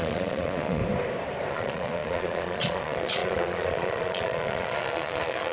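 Steady low background ambience with a few faint clicks near the middle and a thin high whine in the second half.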